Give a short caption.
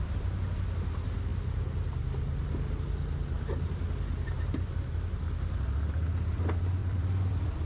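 ATV engine running at low revs with a steady low drone that shifts in pitch now and then, with a few faint clicks.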